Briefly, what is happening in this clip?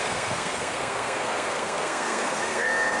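Wide-body twin-jet airliner on low final approach, a steady jet rumble that swells as it nears.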